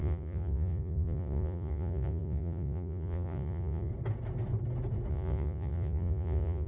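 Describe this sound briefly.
Ride-on miniature railway train running along its track, heard from the coach behind the locomotive: a steady low rumble of the locomotive and the wheels on the rails.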